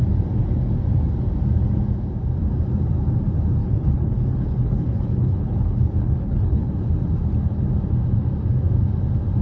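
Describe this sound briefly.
Steady low rumble of a moving vehicle travelling at road speed: road and engine noise.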